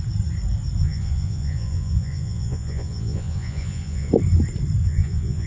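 Insects droning in a steady high-pitched chorus of several even tones over a low outdoor rumble, with one short, louder sound about four seconds in.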